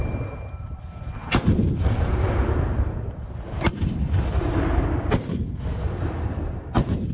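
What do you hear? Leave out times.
81mm mortars firing.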